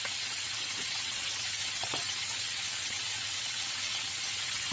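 Cubed raw chicken frying in hot oil in a frying pan, a steady high sizzle, with a few faint clicks.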